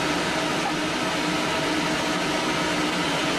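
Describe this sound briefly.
Steady mechanical hum of a fan or air-conditioning unit throughout.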